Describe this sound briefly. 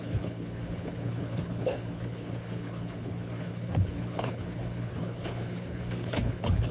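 A steady low hum under scattered knocks and bumps from children moving about and handling a basket on the floor.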